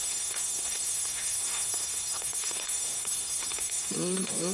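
Doberman puppies suckling from their mother: scattered small clicks and smacks over a steady hum, with a short voice-like sound about four seconds in.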